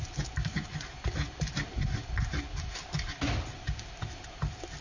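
A metal fork mashing cooked red beans against a plate: faint, irregular taps and soft thuds of the tines pressing down, a couple a second, the loudest about three and a half seconds in.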